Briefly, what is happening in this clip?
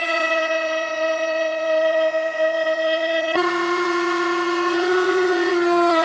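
Table-mounted wood router running with a steady high whine.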